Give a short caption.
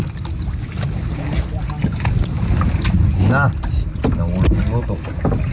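Wind rumbling on the microphone aboard a small wooden boat, with scattered knocks and clatter as things are handled against the hull.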